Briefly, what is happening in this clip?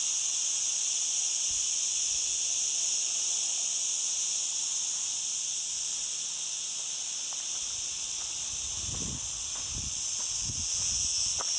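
Cicadas buzzing in a steady, high-pitched chorus with no breaks.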